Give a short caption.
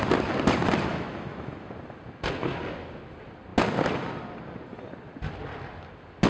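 Aerial firework shells bursting close overhead: about six loud booms at uneven intervals, two of them in quick succession, each trailing off in a long fading rumble.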